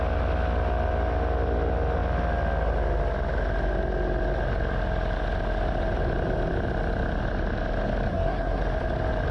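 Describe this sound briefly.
Paramotor engine and propeller running steadily in flight.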